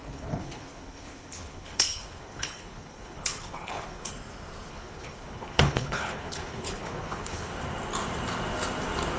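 Scattered light clinks and taps of spoons and bowls against ceramic plates during a meal, a few sharp ones, the loudest about five and a half seconds in.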